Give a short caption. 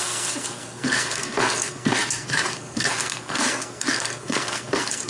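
Unpopped popcorn kernels in oil being stirred with a plastic rice paddle in a non-stick cooker pot, rattling and scraping in irregular clicks and rustles, before any popping has begun.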